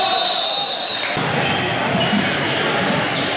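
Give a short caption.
Live basketball gym sound in a large hall: a ball bouncing on a hardwood court amid players' and spectators' indistinct voices.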